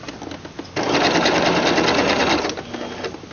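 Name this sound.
sewing machine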